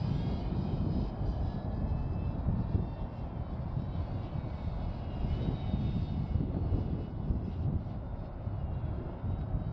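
Propeller motor of a small 3D-printed RC flying-wing model whining high overhead, its pitch wavering up and down as the model manoeuvres. Heavy wind rumble on the microphone is the loudest sound throughout.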